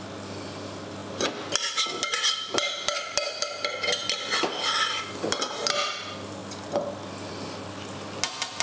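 Metal spoon scraping and clinking against a frying pan and roasting tin as tomato sauce is scooped out and spread, with ringing metallic clinks. The clatter starts about one and a half seconds in, pauses, and comes back near the end, over a steady low hum.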